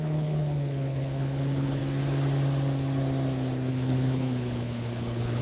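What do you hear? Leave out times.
Mercury outboard jet engine running under way.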